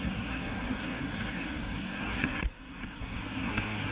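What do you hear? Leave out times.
2010 Yamaha YZ250F dirt bike's single-cylinder four-stroke engine being ridden hard, revving up and down through the gears.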